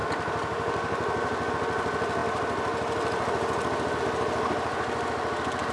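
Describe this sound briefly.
Yamaha Rhino side-by-side's engine running steadily at low speed, heard from the seat.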